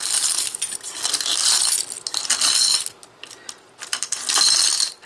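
Beads, chains and metal costume jewelry rattling and clinking against a glass jar as a hand rummages through it. The clatter comes in bursts, with a short pause about two and a half seconds in.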